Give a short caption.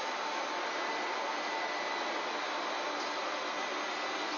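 Textile-finishing machinery running steadily: an even rushing noise with a few steady high tones over it and occasional faint ticks.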